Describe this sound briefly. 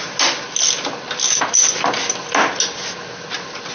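Hand ratchet clicking in short strokes as the throttle body's retaining bolts are undone.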